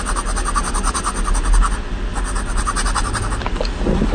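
Fountain pen's Falcon (FA) nib, on a Pilot 912, scribbling rapidly back and forth on paper to lay down an ink swatch: a faint, fast scratching in two runs, the second starting about two and a half seconds in.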